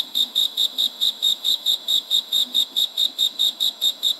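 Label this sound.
cricket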